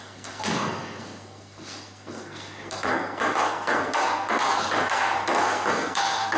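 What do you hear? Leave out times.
Table tennis ball hit back and forth with paddles and bouncing on the table in fast rallies: a rapid run of sharp clicks.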